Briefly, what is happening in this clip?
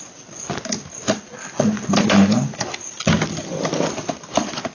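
Cardboard box being opened by hand: a seal sticker picked and peeled off.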